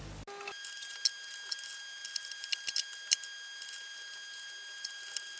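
Light clicks and small rattles of plastic bulb holders and coloured bulbs being handled, with one sharper click a little past the middle, over a faint steady high-pitched whine.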